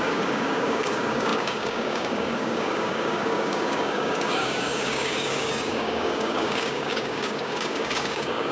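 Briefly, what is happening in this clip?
Vimek 404 T8 compact harvester at work.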